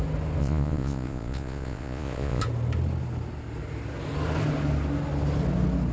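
Road traffic going past: a steady low engine rumble from cars and heavy vehicles, with a passing vehicle's tyre hiss swelling about four and a half seconds in. A few light clicks early on.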